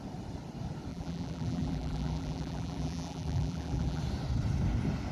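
Wind buffeting the phone's microphone in a gusty low rumble that swells about one and a half seconds in, with surf breaking on the rocks beneath.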